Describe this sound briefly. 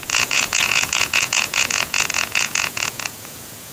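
A tilt-triggered toy purr box from a kitten plush, worn inside a fursuit head, makes a faint cat purr each time the head is shaken.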